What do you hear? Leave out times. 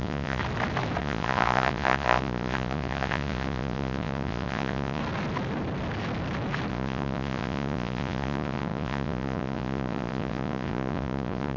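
Steady wind noise on the microphone over the rumble of a passing freight train of empty coal hoppers.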